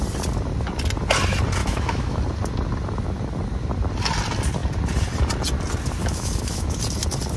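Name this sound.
plastic bag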